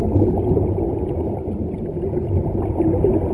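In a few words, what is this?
scuba bubbles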